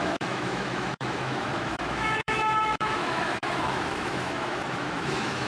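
Steady background road-traffic noise, broken by several brief dropouts, with a short car horn toot about two seconds in.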